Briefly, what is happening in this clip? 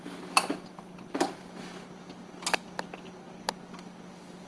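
Irregular sharp clicks and taps of a metal blind mounting bracket being handled against a window frame while its screw holes are marked with a pencil.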